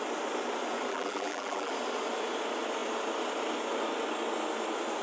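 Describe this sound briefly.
Wood-Mizer LT10 bandsaw sawmill running steadily as its blade cuts lengthwise through a log and the saw head is pushed along by hand.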